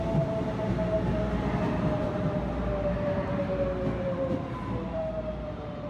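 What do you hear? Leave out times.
Taiwan Railways EMU500-series electric multiple unit (car EMC512) pulling into the station past the platform. Its wheels rumble on the rails, and a whine slowly falls in pitch as the train brakes.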